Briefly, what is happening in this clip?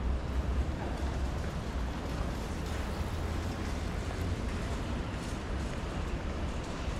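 City street ambience dominated by a steady low rumble of motor traffic.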